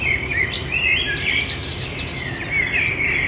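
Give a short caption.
Several birds chirping and singing at once in a dense, continuous outdoor chorus of short, high calls and trills.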